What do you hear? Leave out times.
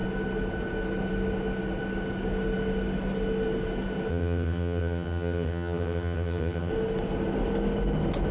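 Jet airliner's turbofan engines heard from inside the cabin. They hold a steady whine of several tones.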